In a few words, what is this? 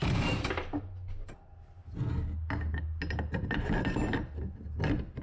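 metal parts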